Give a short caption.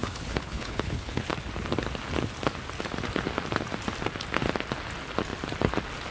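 Steady rain falling.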